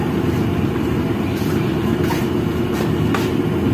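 Steady low rushing hum of a stove burner heating a covered frying pan in which chicken and pork are boiling, with a few faint ticks.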